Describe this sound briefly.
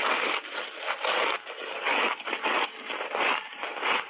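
Close-miked crunching of a big bite of refrozen ice chunk coated in matcha and milk powder, being bitten and chewed.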